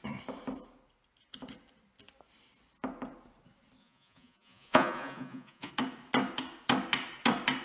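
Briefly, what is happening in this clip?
A small ball-peen hammer taps on a leather strap laid over the steel action of a Martini Cadet rifle. A few softer knocks come first.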